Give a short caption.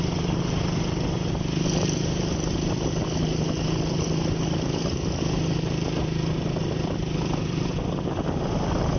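Motorcycle engine running steadily while riding, with wind rushing over the microphone.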